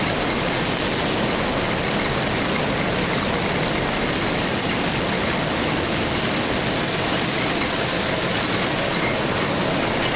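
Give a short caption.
John Deere 9500 combine running under load as its corn head takes in standing corn stalks: a loud, steady rush of machine noise.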